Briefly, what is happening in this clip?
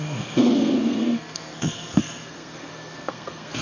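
Basset hound snoring in its sleep: two long snores.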